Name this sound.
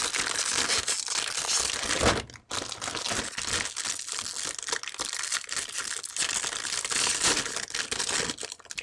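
snack wrapper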